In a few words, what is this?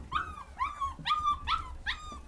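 puppy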